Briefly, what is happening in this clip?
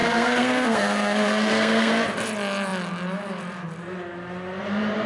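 Racing car engines revving hard up and down with quick gear changes as the cars are thrown through a cone slalom, one car after another.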